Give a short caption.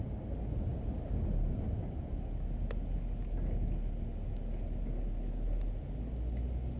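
Low, steady rumble of a car driving slowly, heard through a camera mounted on its hood: wind and road noise.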